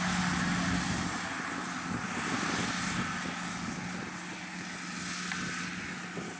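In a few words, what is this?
combine harvester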